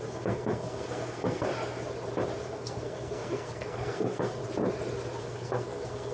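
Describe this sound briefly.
Aquarium filter running: a steady low hum, with water trickling and dripping in irregular little splashes.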